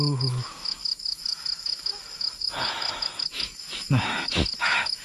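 Crickets chirping in a steady, rapid high-pitched pulse, about five pulses a second, with rustling in the second half and a brief spoken "nah" near the end.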